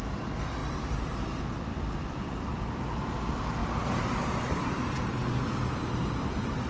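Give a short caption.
A car driving along, heard from inside the cabin: steady engine and road noise with no break.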